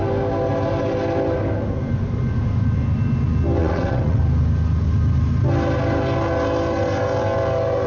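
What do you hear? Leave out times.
BNSF diesel freight locomotive's multi-note air horn sounding the long, long, short, long grade-crossing signal.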